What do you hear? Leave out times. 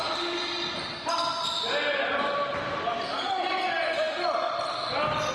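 Basketball game in a gymnasium: a ball bouncing on the hardwood floor as players dribble, with voices throughout and the echo of a large hall.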